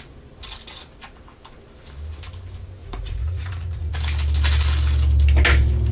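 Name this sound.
card pack wrapper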